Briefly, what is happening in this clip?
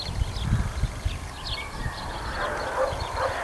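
Outdoor field ambience: small birds chirping repeatedly, with gusts of wind rumbling on the microphone.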